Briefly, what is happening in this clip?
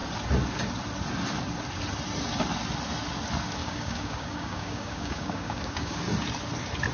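Chicken skewers sizzling on a yakitori grill with the steady rush of the grill's fire, and occasional light clicks as skewers are turned.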